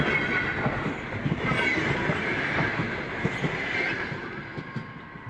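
Double-deck passenger coaches rolling past close by, their wheels clacking over the rail joints under a heavy rumble with a steady high metallic ring. The noise fades over the last two seconds as the end of the train passes and moves away.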